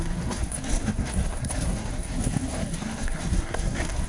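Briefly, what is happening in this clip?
Mountain bike riding over a rough trail: a steady rattle of irregular bumps and knocks over a dense low rumble.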